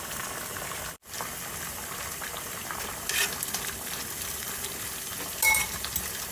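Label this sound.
boiling pot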